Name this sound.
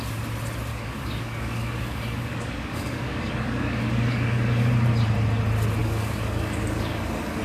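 engine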